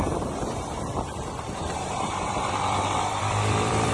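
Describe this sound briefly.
Motorcycle engines revving up and easing off repeatedly, the pitch rising and falling as the riders accelerate and slow through tight turns between cones.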